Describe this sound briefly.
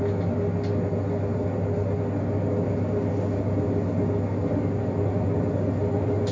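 A steady low mechanical hum with a rumble, unchanging in level, with a faint small click or two.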